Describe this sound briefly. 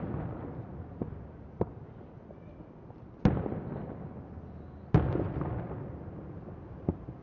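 Aerial firework shells bursting overhead.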